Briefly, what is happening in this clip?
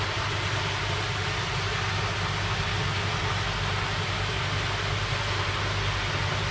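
Steady rushing noise with a low hum underneath, unchanging throughout.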